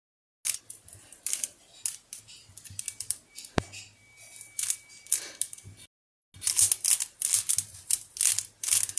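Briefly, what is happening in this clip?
Plastic 3x3 Rubik's cube being turned by hand.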